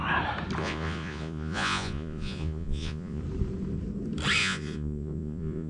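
Spinning fishing reel rasping in about five short, irregular bursts as a hooked redfish is fought, over a steady low rumble.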